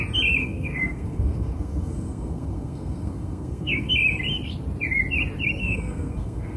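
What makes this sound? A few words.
bird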